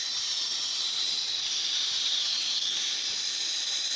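Steam hissing steadily from the open cylinder drain cocks of a 7¼-inch gauge live-steam locomotive standing still: the cylinders are being purged of condensate and warmed before it moves off.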